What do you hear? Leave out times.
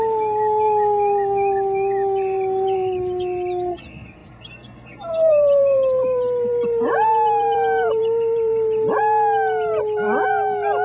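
Six-week-old German Shepherd puppies howling.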